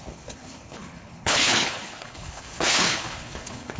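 Two loud firecracker bangs a little over a second apart, each trailing off in a short echo.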